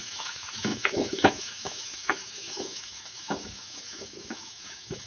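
Sliced onions sizzling in hot oil in a non-stick pan while a spatula stirs them, with a steady hiss and irregular clicks and scrapes of the spatula against the pan.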